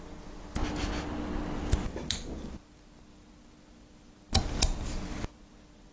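Steel watchmaker's tweezers scraping and clicking against the parts of a water-damaged Longines watch movement as it is taken apart. A stretch of close scraping with a couple of sharp ticks comes first, then a pause, then two sharp metallic clicks a fraction of a second apart.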